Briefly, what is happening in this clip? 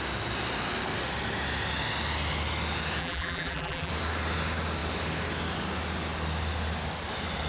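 City road traffic: a steady wash of tyre and engine noise.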